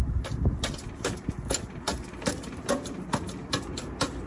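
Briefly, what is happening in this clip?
Metal tool clicks and scrapes as the oil drain plug is unscrewed by hand from the oil pan with a socket.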